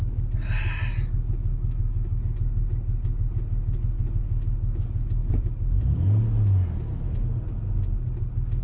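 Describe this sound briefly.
Nissan Patrol engine idling steadily, a low hum heard from inside the cab.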